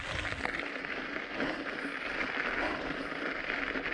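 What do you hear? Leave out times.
Steady rolling noise of tyres on a loose gravel dirt road, mixed with wind rushing over the microphone while riding.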